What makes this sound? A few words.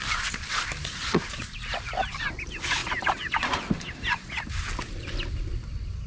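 chicken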